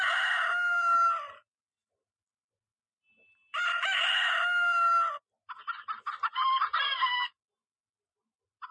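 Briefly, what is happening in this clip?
Roosters crowing and hens cackling in turn.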